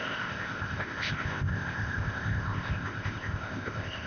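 Steady hum of a petrol pump dispensing fuel into a car's tank, over a low rumble.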